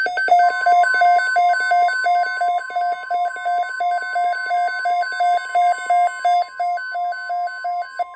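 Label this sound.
weather radio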